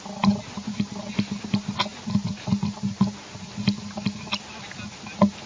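Quick, irregular wet mouth smacks and clicks, about three to four a second, from a mother monkey licking and mouthing her newborn's head.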